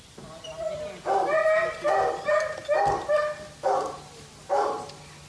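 A dog barking: a quick run of about seven short barks, starting about half a second in and stopping about four and a half seconds in.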